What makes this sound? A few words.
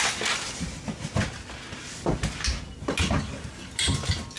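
water heater burner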